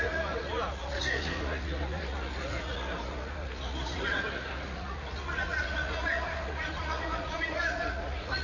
Xinyi Rd - Protest
Protest against the government, A noncommissioned officer's death, Sony PCM D50 + Soundman OKM II
3 August 2013, 20:38